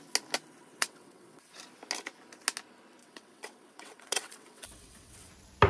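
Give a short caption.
A metal utensil clicking and scraping against a small frying pan while an egg and beef-mince mixture is stirred, a scattered series of sharp clicks.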